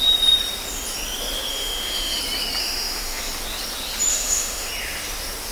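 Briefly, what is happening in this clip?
Birds singing.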